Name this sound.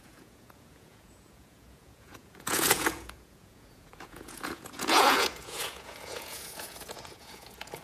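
pouring beads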